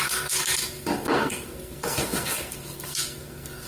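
Metal Ironlak spray paint cans clinking and knocking against each other as they are handled and set down. A quick cluster of clatters comes in the first second and a half, the sharpest about a second in, then a few lighter knocks.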